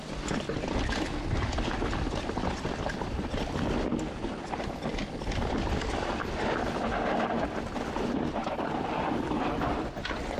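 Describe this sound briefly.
Mountain bike riding down a rough enduro trail: tyres rolling over dirt and rocks and the bike rattling with many small knocks, with wind buffeting the microphone.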